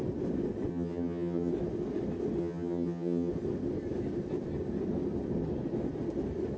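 Tram running on its rails: a steady, loud low rumble of wheels and motor.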